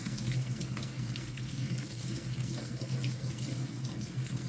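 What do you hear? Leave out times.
Tap water running steadily from a spray-head faucet onto chopped banana blossom in a plastic basket over a stainless steel sink, while hands rub and squeeze the pieces to rinse out the salt and bitterness.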